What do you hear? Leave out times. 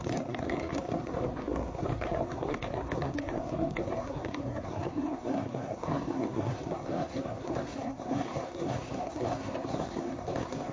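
Hand-cranked auto-feed pencil sharpener being turned, its cutter shaving a wooden pencil with a dense, steady grinding rasp.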